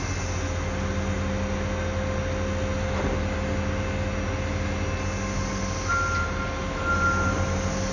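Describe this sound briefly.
Truck engine running steadily while the raised bed of a dump trailer tips out its load.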